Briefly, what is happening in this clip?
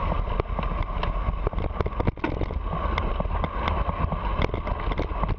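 Wind rushing over the microphone of a camera mounted on a moving bicycle, mixed with the steady noise of city traffic. A few short, sharp knocks stand out now and then.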